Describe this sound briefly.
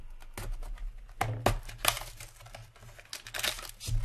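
Foil wrapper of an SPX hockey-card pack torn open by hand and crinkled, with scattered rustles and clicks as the cards are pulled out.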